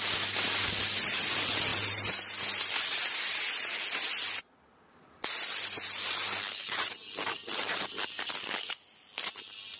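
Plasma arc of a homemade 555 flyback-driver plasma speaker, hissing with a steady high whine and a low mains-like hum. About halfway through it cuts out for roughly a second, then comes back as irregular crackling.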